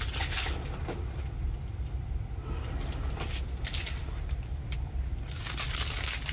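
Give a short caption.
Plastic packaging crinkling as a bag of diamond-painting drill packets is picked up and handled.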